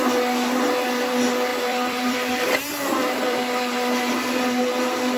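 Hand-held immersion blender running in a pot of thick soup, a steady motor hum with the blade churning the liquid. The hum dips briefly about three seconds in.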